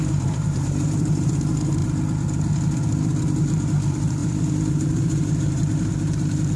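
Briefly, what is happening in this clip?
Yamaha 25DM outboard motor running steadily with the boat under way.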